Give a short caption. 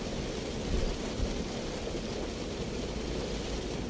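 Heavy rain falling on the roof and windshield of a moving Daihatsu Terios, with steady tyre noise on the wet road inside the cabin.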